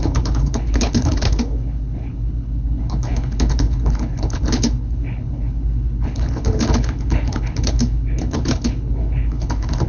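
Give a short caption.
Typing on a laptop keyboard.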